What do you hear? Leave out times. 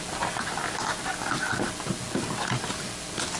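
Cardboard hobby box of 2017 Topps Tier One baseball cards being handled and slid open by hand: irregular taps, clicks and scrapes of fingers on card stock.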